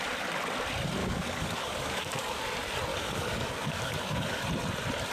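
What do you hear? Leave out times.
Shallow creek water running and trickling steadily.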